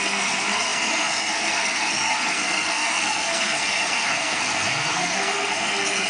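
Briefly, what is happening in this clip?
Horizontal bandsaw mill blade cutting lengthwise through sonokeling (Indian rosewood) timber, a steady sawing noise.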